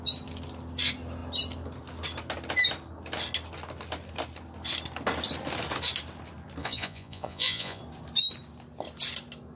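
Hand trimming of an overgrown draft horse hoof: short scraping and cutting strokes on the horn, irregular at about two a second, many with a brief squeak, over a low steady hum.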